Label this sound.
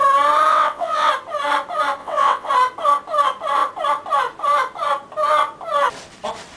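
chicken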